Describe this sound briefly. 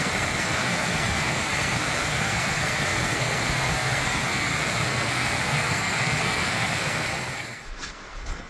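Small forest stream running over rocks.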